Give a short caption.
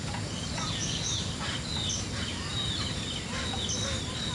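Small birds chirping over and over, short high calls.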